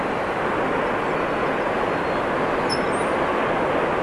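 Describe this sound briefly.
Steady wash of distant breaking surf heard from a hilltop.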